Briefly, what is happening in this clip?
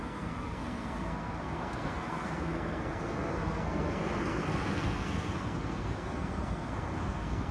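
Nova Bus LFS city bus driving past in street traffic.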